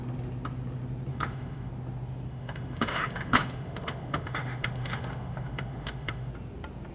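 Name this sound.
model car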